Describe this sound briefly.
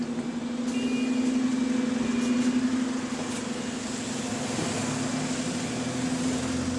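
A red single-decker bus's engine running with a steady drone beside the camera.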